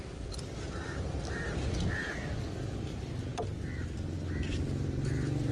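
A crow cawing several times over a low rumble. A single sharp knock about halfway through, a knife striking the wooden chopping block, and a motor engine humming louder near the end.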